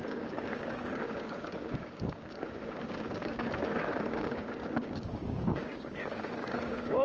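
Mountain bike rolling fast down a dirt and gravel downhill trail: a steady rush of tyre and wind noise, with a couple of sharp knocks as the bike hits bumps.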